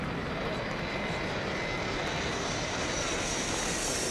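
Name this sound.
engine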